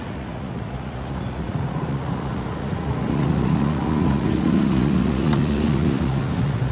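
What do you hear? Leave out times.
Steady road traffic noise.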